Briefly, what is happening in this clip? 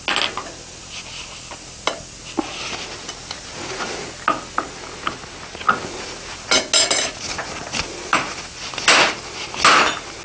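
Irregular clinks and clanks of steel tools against a steel anvil as a hammer and a top tool are handled and set down.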